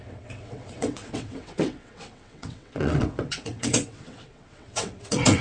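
Glued wooden plates strapped over car tyres crackling and creaking as they are forced into a bend, in scattered clicks with two louder bouts about three and five seconds in.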